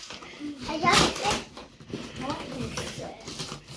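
Young children's voices: short exclamations and chatter in a small room.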